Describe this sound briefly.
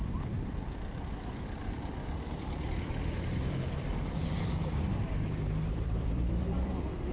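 Street traffic.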